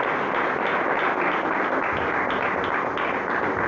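Audience applauding steadily: many hands clapping at once.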